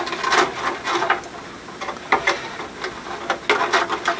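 Scattered light clicks and ticks of small pliers and wires being worked at the plastic base-socket connector of an oscilloscope's CRT, at irregular spacing.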